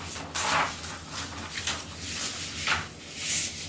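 Sheets of drawing paper rustling and sliding as they are handled, with the loudest swishes about a second in and again near three seconds.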